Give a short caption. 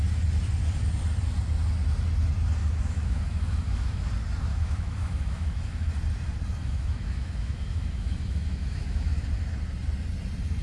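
Union Pacific freight train rolling past with a deep, steady rumble that slowly fades.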